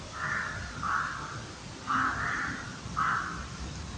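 A rook giving a series of short, faint, hoarse caws, about one a second.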